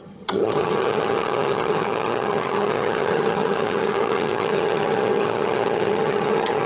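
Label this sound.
honing machine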